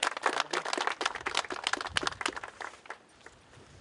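A small group of people applauding, the clapping thinning out and dying away about three seconds in.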